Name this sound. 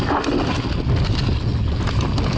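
mountain bike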